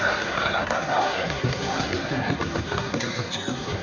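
Basketball game play in a gym: a ball dribbled on the hardwood floor and players' sneakers squeaking, with the voices of players and spectators echoing in the hall. A sharper cluster of squeaks comes about three and a half seconds in.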